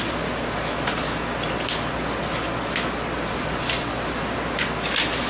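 Soft rustling and scraping of paper and cardboard as a vinyl record is slid out of its paper inner sleeve and album jacket: a few short, faint scrapes over a steady low hum.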